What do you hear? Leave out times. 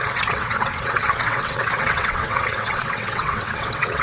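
Thin streams of water falling from a row of small spouts into the basin of a homemade tabletop waterfall fountain, a steady splashing trickle.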